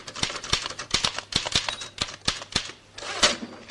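Typewriter keys struck in quick, irregular runs of sharp clacks, about six a second, with a longer noisy sound near the end.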